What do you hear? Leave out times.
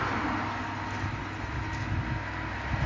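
A passing road vehicle.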